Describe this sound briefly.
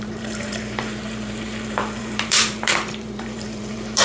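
Vinegar pouring from a plastic bottle into a glass cup, with a soft trickle and about seven short, sharp crackles scattered through the pour.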